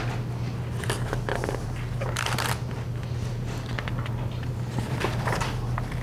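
Scattered soft rustles and small clicks in a quiet room, with a brief hiss about two seconds in, over a steady low electrical hum.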